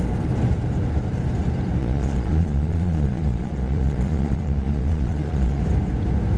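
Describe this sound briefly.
Mercedes-Benz O-500RSD bus's diesel engine running steadily under way, with road noise, heard from inside the upper deck of the double-decker's cabin.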